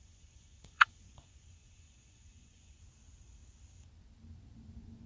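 Two sharp clicks about a second apart, the second followed shortly by a fainter one: fingertip taps on a smartphone touchscreen. Otherwise faint room tone.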